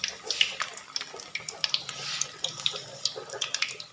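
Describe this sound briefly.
Lentil-batter dumplings (bhalla) deep-frying in hot oil in a karahi.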